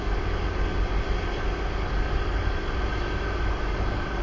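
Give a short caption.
Steady low mechanical hum with hiss, unchanging throughout, with faint steady tones in it.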